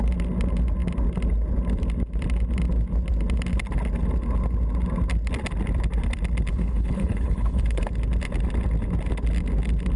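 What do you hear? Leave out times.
Wind rumbling on the microphone of a camera riding a mountain bike at speed, over the tyres running on a dirt singletrack and the bike rattling and clicking over bumps. It is loud and steady, with no break.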